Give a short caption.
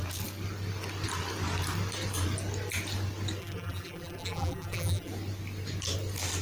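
Close-miked eating sounds: a person biting and chewing fried pakodas and sweet rice eaten by hand, with many small wet mouth clicks scattered irregularly. A steady low hum runs underneath.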